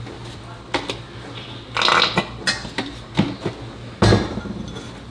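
Kitchenware being handled on a counter: a few light taps and clinks, a short rustling scrape about two seconds in, and one louder knock near the end.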